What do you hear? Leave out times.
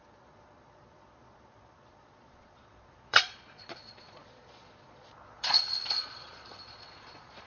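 Golf discs hitting the hanging chains of a disc golf basket.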